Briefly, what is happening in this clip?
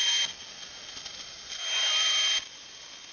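Wire-feed (MIG-style) welder laying three short tack welds on steel frame tubing.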